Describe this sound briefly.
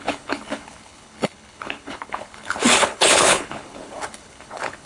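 Close-miked biting and chewing of a fried corn dog coated in crispy potato cubes with a mozzarella filling.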